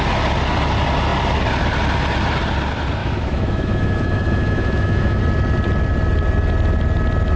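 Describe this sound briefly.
Tour helicopter's turbine engine and rotor running steadily.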